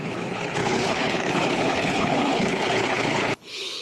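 Cuisinart food processor running, its shredding disc grating a block of cheese pushed down the feed tube. The sound is steady and cuts off about three and a half seconds in.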